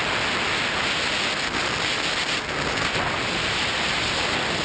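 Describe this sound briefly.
Steady loud rush of wind over a GoPro camera riding on a flying Skywalker X5 RC plane, a constant hiss with no clear motor tone.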